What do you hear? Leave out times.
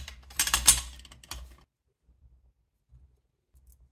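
Metal parts of a model turbofan jet engine kit handled and fitted together by hand: clicking, clinking and light knocking in separate bursts with short pauses between them, the sharpest clicks in the latter part.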